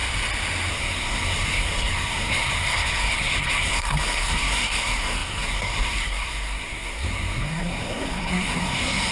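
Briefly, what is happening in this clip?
Kawasaki rescue watercraft (jet ski) engine being throttled through whitewater rapids over the rush of the river. The engine pitch climbs.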